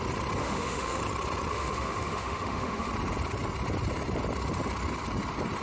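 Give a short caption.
Two farm tractors' diesel engines running hard, one towing the other out of deep mud on a chain.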